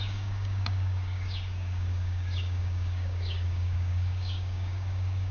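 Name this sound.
bird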